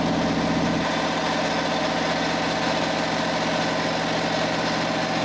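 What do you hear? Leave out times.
Wisconsin VF4 air-cooled V4 gasoline engine of a Kohler generator plant running steadily at constant speed.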